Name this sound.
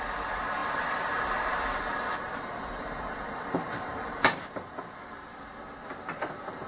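propane torch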